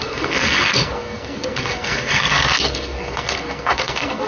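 A utility knife blade slicing through a foam wing along a steel ruler: drawn-out scraping strokes, with louder ones about half a second in and about two and a half seconds in, then a quick run of short ticks near the end.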